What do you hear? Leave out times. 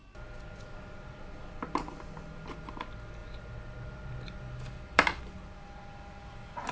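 Small parts of a Kenzi Aica spinning reel's handle being handled: a few sharp clicks and taps.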